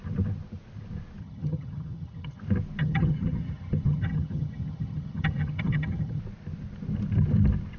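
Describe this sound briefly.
Wind buffeting the microphone and choppy water slapping against a plastic fishing kayak, in uneven low rumbles and thumps.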